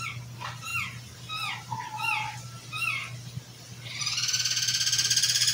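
Animal calls: a run of about six short, falling chirps, then a louder buzzing trill lasting about two seconds. A steady low hum runs underneath.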